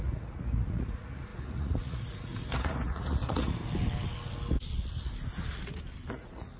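A BMX bike rolling and knocking on concrete, with several sharp clatters, the loudest about three seconds in and another near the end, over a steady low rumble of wind on the microphone.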